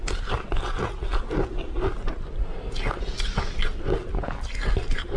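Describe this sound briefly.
A person biting and chewing chunks of snow-white ice dusted with matcha powder, close to a clip-on microphone: a dense, continuous run of crisp crunches and crackles.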